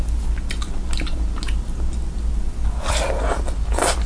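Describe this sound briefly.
Close-miked mouth sounds of eating malatang (spicy hot pot) with wide glass noodles and mushrooms: chewing and biting, with short wet clicks and smacks scattered irregularly and a few denser runs of eating noise. A faint steady low hum sits underneath.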